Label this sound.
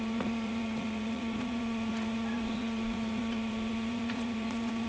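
drone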